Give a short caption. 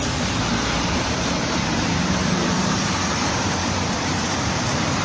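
Steady traffic noise from a wet city street.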